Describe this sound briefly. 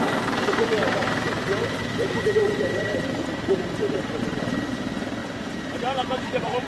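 Mi-24 attack helicopter flying low past, its rotor and turbines giving a steady, continuous sound, mixed with a crowd's voices.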